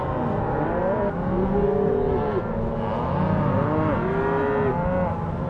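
Many cows bawling at once, long overlapping moos from all sides: cows calling for calves they have not yet found after being pushed together.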